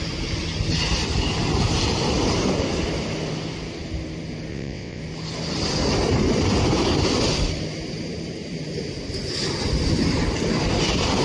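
Small waves breaking and washing up a sandy beach, the surf swelling and fading in slow surges, loudest about halfway through and again near the end.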